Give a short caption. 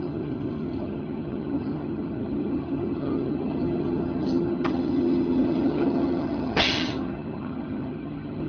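A London Tramlink tram running, heard from inside the passenger cabin.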